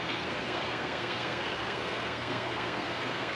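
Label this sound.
water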